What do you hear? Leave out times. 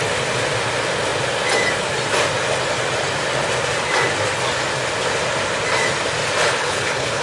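Loaded container wagons of a freight train rolling past: a steady rolling rumble of steel wheels on rail, with a regular clickety-clack as the wheelsets pass over rail joints.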